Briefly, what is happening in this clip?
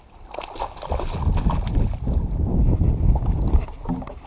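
Water sloshing and splashing around a bass boat, with sharp knocks of gear being handled on the deck.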